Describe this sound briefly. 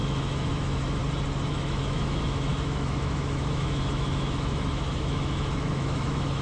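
Helicopter in flight: the steady, loud drone of rotor and turbine engine, with a strong low hum that holds unchanged throughout.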